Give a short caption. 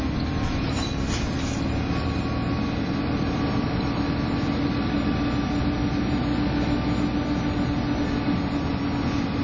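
Alexander Dennis Enviro 300 single-decker bus heard from inside the saloon while on the move: a steady drivetrain running sound with the whine that bus enthusiasts call 'hoovering', like a vacuum cleaner, typical of the cooling fan. Faint light rattles tick now and then.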